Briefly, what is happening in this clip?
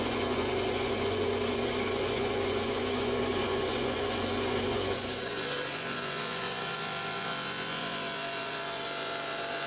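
Electric stone saw running and cutting a thin slice off a stone nodule with a quartz core, a steady motor hum with a grinding, rubbing edge.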